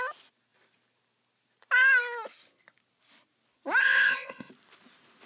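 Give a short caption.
A cat meowing over and over.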